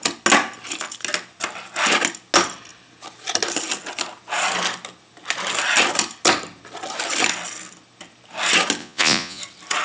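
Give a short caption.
Tech Deck fingerboard clacking on a table-tennis table top and a cardboard ramp: irregular sharp clacks of the board being flicked, flipping and landing, with scraping and rolling between.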